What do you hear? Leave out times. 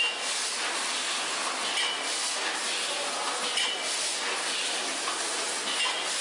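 Vertical form-fill-seal granule packaging machine with a multihead weigher running.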